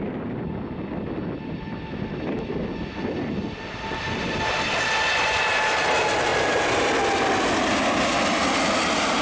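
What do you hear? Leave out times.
Four GEnx-2B67 turbofans of a Boeing 747-8F at takeoff thrust.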